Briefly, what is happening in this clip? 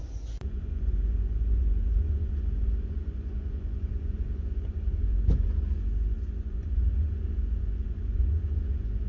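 Jeep's engine running steadily at low speed with a deep rumble, heard from inside its cabin while it pulls a brakeless car on tow. A couple of brief knocks sound over it.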